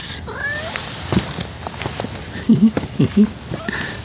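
A tabby cat gives a short rising meow just after a brief hiss at the start. A few loud, low thumps follow later on, the loudest sounds here.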